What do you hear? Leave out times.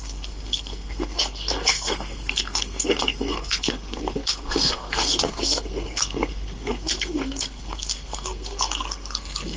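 Close-miked chewing and biting of two people eating chicken feet and french fries by hand: a continual, irregular run of sharp mouth clicks and smacks.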